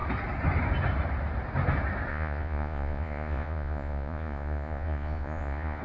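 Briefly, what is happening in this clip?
Freight train of empty tank cars rumbling on the rails as it moves away, slowly fading.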